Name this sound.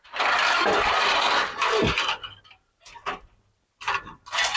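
chain-link fence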